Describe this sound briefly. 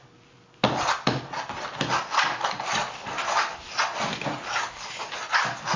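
Small toy train pushed rapidly back and forth across a paint-covered canvas, its wheels rolling and scraping in quick, irregular strokes.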